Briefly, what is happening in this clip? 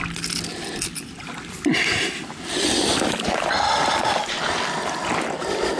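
Shallow seawater splashing and sloshing around a leerfish held in it on a lip grip.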